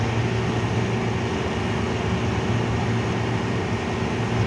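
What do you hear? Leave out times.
Steady road traffic noise from a multi-lane highway, with a low, even hum running under it.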